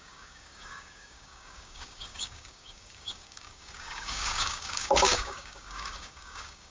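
A sudden rush of noise as the birds and squirrels scatter, about four seconds in, peaking in a single loud, harsh squawk of a startled Steller's jay. Faint bird chirps come before it.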